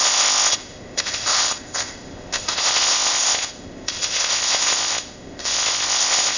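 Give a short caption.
MIG welding arc from a YesWelder Firstess MP200 crackling on 14-gauge mild steel, laid down as a dirty weld.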